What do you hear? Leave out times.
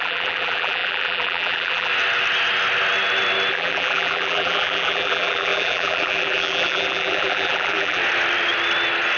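Outdoor ambience.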